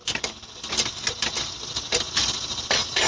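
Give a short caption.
Irregular metallic clicks and clinks of hand tools working on a Jeep's front suspension while a 10 mm brake line fastener is undone.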